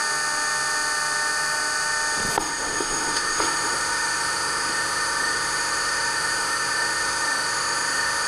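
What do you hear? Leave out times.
Steady electrical whine from the onboard camera itself, a set of fixed tones that never change.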